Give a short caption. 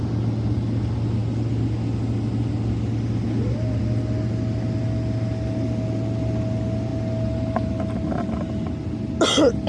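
Jet airliner's engines heard from inside the cabin during the takeoff run: a steady low rumble.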